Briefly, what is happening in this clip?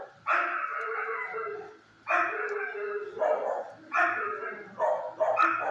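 Shelter dogs barking in repeated loud bursts.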